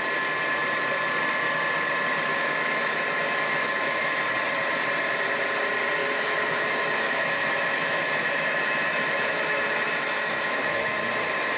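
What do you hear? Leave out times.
Block-decking machine's rotating cutter head running steadily while it machines the cast-iron deck of a Ford Model A engine block, a continuous whine over a grinding hiss.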